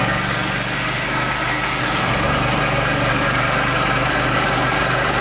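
Portable sawmill's 30 hp Kohler gas engine running steadily while its circular saw blades cut along a log, an even engine drone under a steady hiss of sawing.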